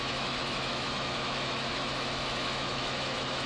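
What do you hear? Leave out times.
1952 GMC XM211 truck's GMC 302 straight-six engine and drivetrain running steadily at road speed, heard from inside the cab.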